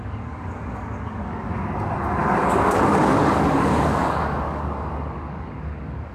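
A road vehicle passing on the street: its noise swells over about two seconds, peaks near the middle and fades away again, over a steady low traffic hum.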